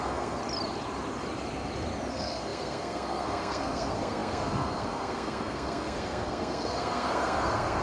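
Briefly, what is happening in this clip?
Cessna Citation CJ4 business jet's two turbofan engines running at low taxi power, a steady distant rush that swells and eases gently.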